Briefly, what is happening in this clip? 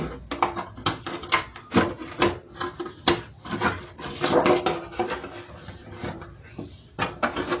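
Small scissors snipping through a thin metal plate from an LCD panel: a long run of irregular sharp metallic snips and crunches as a circle is cut out of the sheet.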